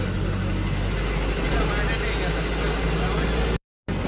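Bus engine running with road noise, heard from inside the moving bus: a steady low drone with a few low engine tones. It cuts off abruptly just before the end.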